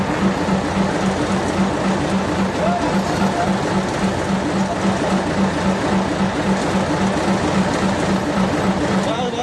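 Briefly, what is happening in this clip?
A boat engine running steadily, with an even, rapid throb that never changes speed.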